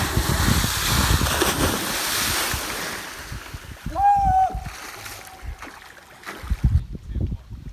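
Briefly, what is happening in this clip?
Two cliff jumpers hitting the water far below.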